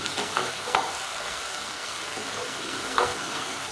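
Chopped tomato, ginger-garlic paste and onion sizzling in hot oil in a non-stick kadai while a spatula stirs them, with a few sharper scrapes of the spatula against the pan.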